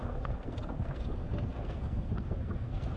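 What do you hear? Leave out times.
Mountain bike riding fast down a dirt trail: wind rushing over an action camera's microphone, with the tyres and frame rattling and knocking over the bumps.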